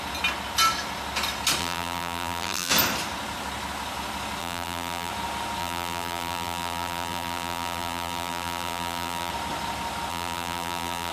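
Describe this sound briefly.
Front-loader garbage truck running steadily with a constant high whine.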